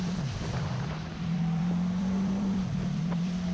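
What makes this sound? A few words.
jet ski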